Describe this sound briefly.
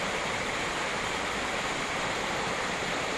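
Small woodland waterfall pouring over rocks into a pool: a steady, even rush of falling and splashing water.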